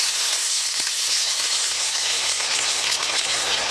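Pork shoulder sizzling in hot oil in an enamelled Dutch oven as chicken stock is poured in: a steady, crackling hiss.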